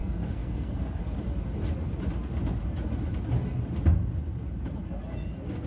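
Frisco Silver Dollar Line steam train's passenger car rolling along the track, heard from inside the open car: a steady low rumble with occasional clacks, and a louder jolt about four seconds in.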